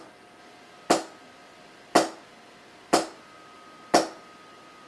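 Single strokes with a drumstick on a drum, played slowly and evenly about once a second, six hits, each with a sharp attack and a short ring.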